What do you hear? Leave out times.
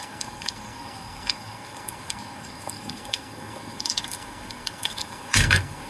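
Light scattered clicks and ticks of a screwdriver and small plastic parts being handled while screws are taken out of an RC car's motor and spur gear assembly.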